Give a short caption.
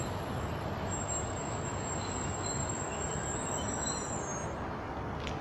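Class 150 Sprinter diesel multiple unit running into the platform and braking to a stand.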